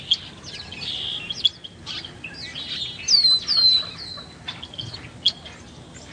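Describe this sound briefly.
A flock of small songbirds chirping around a seed feeder: many short, high chirps and hooked, downward-sweeping calls overlapping almost without a break.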